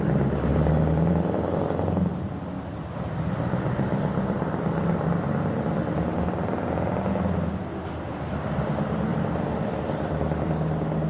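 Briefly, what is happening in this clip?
Scania V8 tractor unit's diesel engine running under load as the truck drives away, its note easing off briefly a few times. Road traffic passes as well.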